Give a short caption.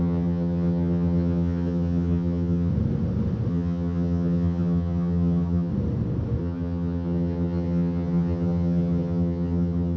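Car wash tunnel dryer blowers running, heard from inside the car as it passes beneath them.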